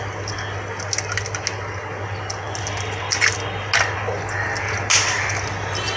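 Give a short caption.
Blue crabs being cleaned by hand: irregular sharp cracks and snaps as shells and legs are pulled apart, with a bird calling repeatedly in the background.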